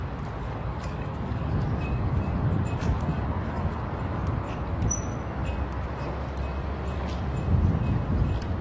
boats and barges attached to a temporary, metal, floating pier. as the boats float on waves - metallic, whining sounds of the barge's broadsides rubbing against the pier. drumming of rigging. city sounds - ambulances, helicopters, traffic. water splashes reverberated over the hotel's architecture.
Lübeck, Germany, 3 October 2013